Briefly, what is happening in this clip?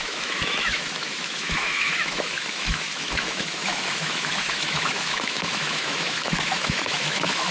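Steady hiss of moving river water with scattered sharp ticks and taps.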